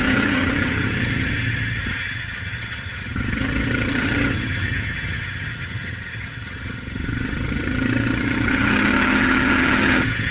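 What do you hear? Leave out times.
2006 Suzuki KingQuad 700's single-cylinder engine running as the ATV rides a rough trail.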